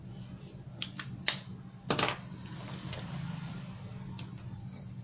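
Light handling of a clear plastic ruler on paper over a cutting mat: a few short clicks about a second in and again near the end, and a brief scrape about two seconds in as the ruler is laid down and shifted, over a faint low hum.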